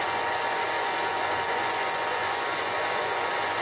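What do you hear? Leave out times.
Steady white noise played for sleep and relaxation.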